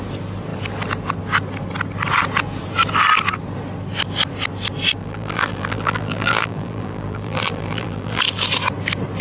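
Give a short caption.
A plastic toy knife sawing back and forth through Velcro-joined plastic toy fruit on a plastic cutting board.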